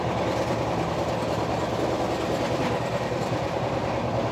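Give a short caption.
Running noise of an express train at speed heard from inside a passenger coach: a steady rumble of wheels on the rails.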